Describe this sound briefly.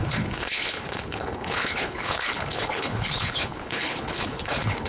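Bicycle being ridden over pavement, a steady rumble of wind and tyre noise with many small rattles and clicks.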